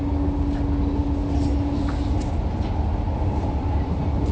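SMRT C151A metro train running, heard from inside the car: a steady low rumble of wheels on track with a constant tone that fades out about halfway through, and a few faint clicks.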